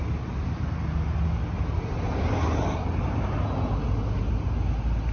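Wind buffeting the microphone: a steady low rumble, with a brief swell of hiss about two seconds in.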